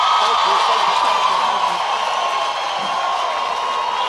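A large crowd cheering and clapping, a dense wash of voices and applause that slowly dies down.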